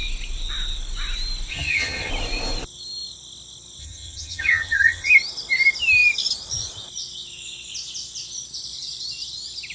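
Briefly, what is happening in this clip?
Birds chirping and insects trilling.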